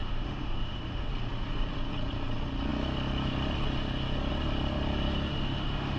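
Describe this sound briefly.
A Yamaha sport quad's engine running as it is ridden up a rocky dirt trail, its revs rising and falling continuously.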